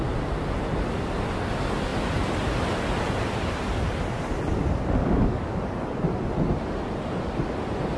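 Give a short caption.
Rough open sea.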